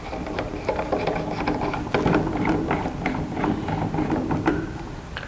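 A microscope objective being screwed by hand into the nosepiece: small irregular metal clicks and scrapes, a few a second, over a faint steady hum.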